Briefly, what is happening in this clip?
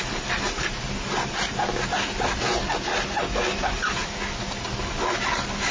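A small tool pushing and rubbing felt into grooves cut in a polystyrene foam pumpkin.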